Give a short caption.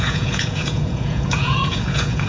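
Small plastic cosmetic jars and their packaging being handled and opened: a scattering of sharp clicks.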